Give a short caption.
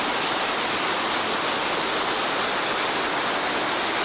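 Heavy whitewater rapids rushing over and around boulders: a steady, unbroken roar of water.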